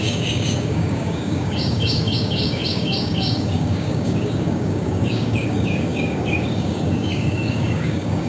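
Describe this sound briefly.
Steady low background noise with birds chirping now and then in short runs of quick repeated high notes.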